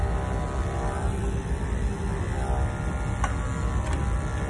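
Corded electric dog-grooming clipper running with a steady hum as it trims a puppy's coat, with a couple of light clicks about three and four seconds in.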